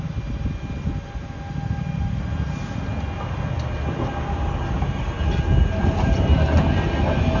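Low-floor electric tram rolling slowly past at close range: a low rumble of wheels on the rails, with a steady whine from its electric drive that grows louder toward the end as it moves off.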